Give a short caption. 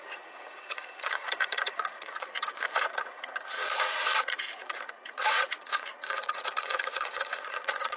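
Workshop hand-work noise: a run of sharp clicks, knocks and rattles of tools and small parts, broken by several short scraping bursts.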